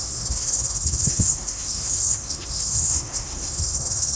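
A steady, high-pitched chorus of insects chirping, with faint low rustling and thuds underneath.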